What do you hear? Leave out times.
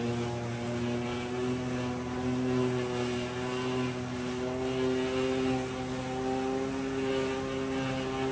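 Engine-driven New Holland 717 forage chopper running steadily as it chops standing corn: one even, pitched engine drone.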